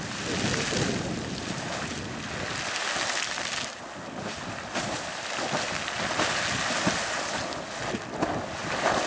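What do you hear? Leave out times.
Sawmill Geyser, a fountain-type geyser, erupting: overlapping spikes of boiling water splash up and fall back into its pool in a continuous rushing splash that swells and eases.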